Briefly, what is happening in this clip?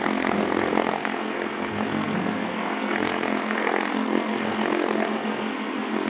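Searey amphibian's pusher engine and propeller running at taxi power, heard steady and loud inside the cockpit.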